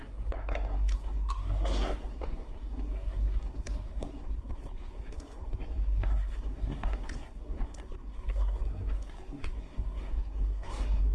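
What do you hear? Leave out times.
Close-miked chewing of durian sticky rice soaked in coconut sauce: wet mouth sounds with many small clicks, louder in a few stretches, with a wooden spoon scooping from the plastic tray now and then, over a steady low rumble.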